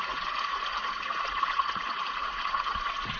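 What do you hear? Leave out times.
Steady rush of flowing canal water, an even trickling wash with no breaks.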